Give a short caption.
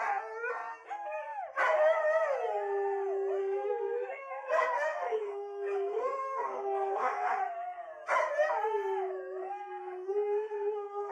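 Three huskies howling together, their voices overlapping and gliding up and down in pitch almost without pause.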